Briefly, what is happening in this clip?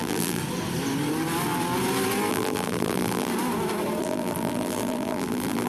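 Several autocross cars' engines running and revving on a dirt track, their pitches rising and falling as they accelerate and pass.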